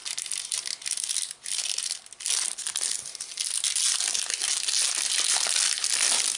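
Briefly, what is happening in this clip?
Wrapper of a Topps Mega Match Attax trading card pack being torn open and crinkled in the hands.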